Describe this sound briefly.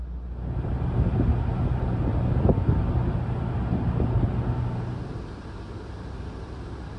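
Wind noise on the microphone over a low rumble beside a docked car ferry.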